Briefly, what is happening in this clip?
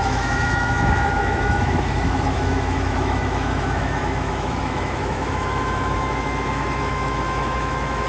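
Propane-fuelled Royal T300C forklift's engine running as the forklift drives.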